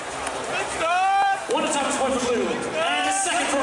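A man's voice calling out in drawn-out, shouted phrases over a public-address system, with crowd noise underneath.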